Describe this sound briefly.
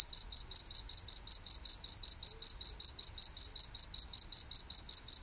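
Cricket chirping, a high-pitched chirp repeated in a steady, even rhythm without a break.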